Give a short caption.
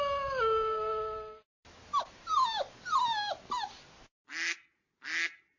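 A series of dog-like animal sounds.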